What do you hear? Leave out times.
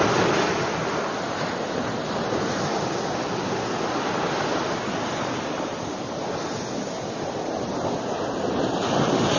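Ocean surf on a sandy beach.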